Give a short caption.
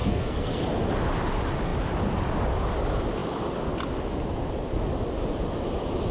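Ocean surf breaking and washing up the beach, a continuous rushing that swells and eases as each wave comes in, with wind rumbling on the microphone.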